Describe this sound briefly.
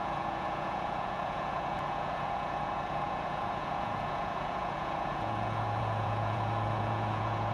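Bridgeport variable-speed knee mill spinning up.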